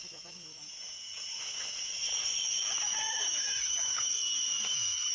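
Forest insects buzzing with a steady high-pitched drone, louder from about two seconds in, with a short faint call in the middle.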